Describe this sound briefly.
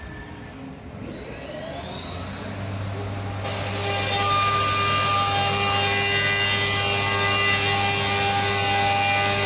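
CNC milling machine.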